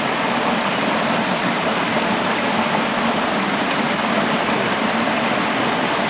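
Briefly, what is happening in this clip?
Shallow rocky stream rushing over small rapids, a steady even rush of water.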